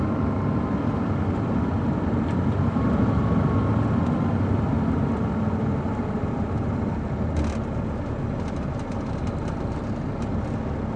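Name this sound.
bus engine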